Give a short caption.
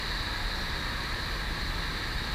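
Steady background noise: a constant hiss with a low rumble, with no distinct knocks or other events.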